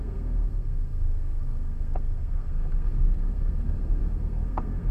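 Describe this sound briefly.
Car driving on winter tyres, heard from inside the cabin: a steady low rumble of engine and tyre road noise.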